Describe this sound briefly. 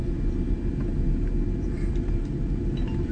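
Steady low cabin rumble of a Boeing 787-10 taxiing, heard from inside the cabin, with a faint steady hum over it and a few faint clicks.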